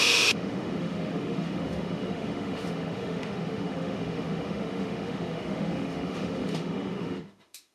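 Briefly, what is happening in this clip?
Wilton belt grinder running and grinding a steel axe head in several passes.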